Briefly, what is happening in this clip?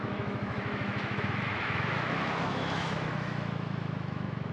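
Motorcycle engine running under way.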